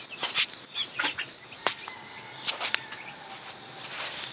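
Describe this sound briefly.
Silkie chickens clucking and chirping.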